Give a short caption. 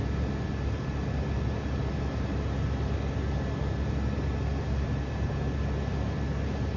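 Helicopter in flight heard from inside the cabin: a loud, steady, low drone of engine and rotor, with a thin steady whine above it.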